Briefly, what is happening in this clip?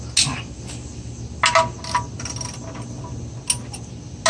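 Irregular metal clinks and clicks of a 19 mm socket and ratchet wrench working on the oil drain plug as it is fitted and tightened.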